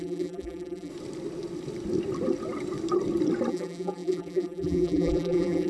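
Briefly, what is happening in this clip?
Scuba divers' regulator breathing heard underwater: the rumble of exhaled bubbles and the hiss of the regulator over a steady low hum.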